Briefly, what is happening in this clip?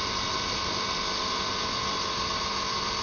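Motorcycle engine running at a steady cruising speed, its note holding one pitch, under a constant rush of wind and road noise on the bike-mounted microphone.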